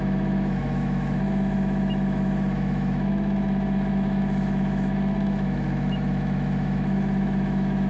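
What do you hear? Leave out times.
Yanmar B37 mini excavator's diesel engine running steadily, heard from the operator's seat while the boom and bucket are worked.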